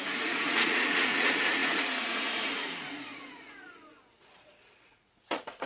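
The Hoover FreeMotion 2-in-1's 14.4-volt cordless handheld vacuum unit is switched on and runs for about two and a half seconds. It is then switched off, and its motor spins down with a falling whine. A few short plastic clicks follow near the end as the handheld unit is pushed back onto the stick.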